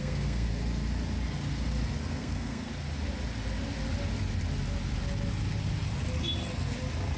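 Small engines of three-wheeled motorcycle taxis running as they drive through a rain-soaked street, over the steady noise of heavy rain.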